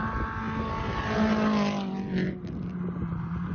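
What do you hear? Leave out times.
Race car at full throttle on a gravel road.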